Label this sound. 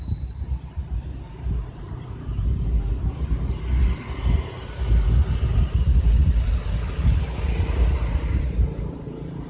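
vehicle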